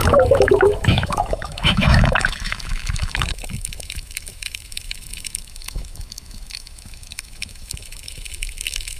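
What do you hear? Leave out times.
Muffled underwater sound: water moving and bubbling around the camera.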